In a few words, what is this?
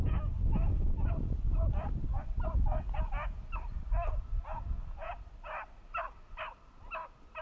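beagle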